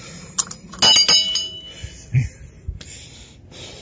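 Small metal bell with a clapper, mounted on a gate post, rung by hand: a few quick clangs about a second in, ringing out for about half a second.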